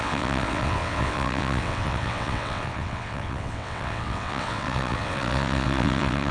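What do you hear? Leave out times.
Shantui DH17 crawler bulldozer at work pushing dirt.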